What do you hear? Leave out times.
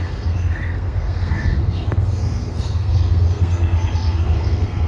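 A crow cawing in two runs.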